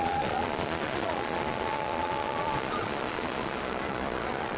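Ocean surf washing in as a steady hiss. Over it, in the first half, a few long held tones slide from one pitch to the next.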